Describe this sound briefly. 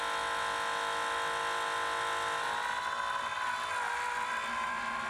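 12-volt electric transfer pump running steadily with a high whine, pushing transmission fluid through a hose into the transmission pan during the initial fill.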